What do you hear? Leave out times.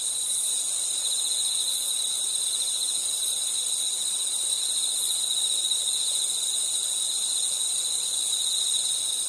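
A chorus of autumn insects, crickets among them, trilling on without a break at several high pitches layered together.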